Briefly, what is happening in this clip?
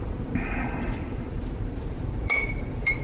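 Coffee poured from a glass carafe into a ceramic mug.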